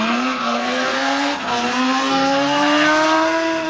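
Competition car accelerating hard out of a hairpin, its engine note climbing steadily, with a gear change about one and a half seconds in.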